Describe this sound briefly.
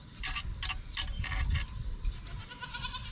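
A hand sloshing through buttermilk in a clay pot, gathering the churned butter into a lump, with sharp clicks scattered through as the metal bangles on the wrist knock against the pot.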